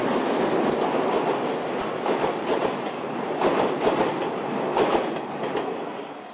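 An 8620-class steam locomotive and its 50-series passenger coaches running past close by: a dense rushing clatter, with the coach wheels clacking over the rail joints. It fades near the end as the last coach goes by.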